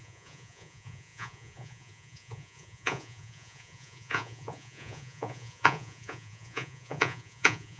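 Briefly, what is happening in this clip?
Sliced shallots sizzling in shallow oil in a wok, stirred with a wooden spatula that knocks and scrapes against the pan again and again.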